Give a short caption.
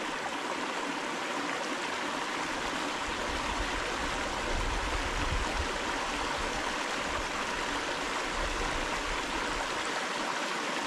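Steady rush of flowing stream water.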